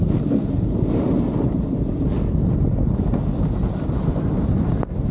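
Wind rushing over the microphone of a snowboarder's body-mounted camera while riding downhill, a steady low rumble with the board sliding over the snow mixed in. The rumble dips briefly about four and a half seconds in.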